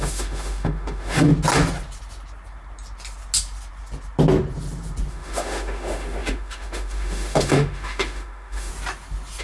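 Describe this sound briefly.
Cardboard card box being opened and its contents handled with gloved hands: irregular knocks and taps of cardboard and plastic, some sharp and some soft, over a faint steady low hum.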